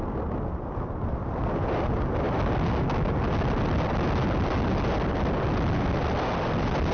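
Storm wind buffeting the nest camera's microphone: a loud, steady rushing that swells about one and a half seconds in and stays strong.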